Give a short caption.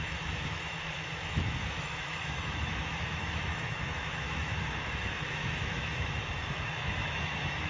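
Versatile 550 articulated tractor's Cummins 15-litre six-cylinder diesel engine working steadily under load while pulling a cultivator through a headland turn, a continuous drone with a rough low rumble.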